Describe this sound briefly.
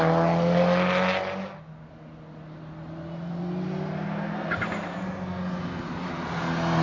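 Mitsubishi Lancer Evolution's turbocharged four-cylinder engine revving hard through a slalom, its pitch rising and falling with throttle and gear changes, with a hiss of tyres and spray on the wet track as it comes close.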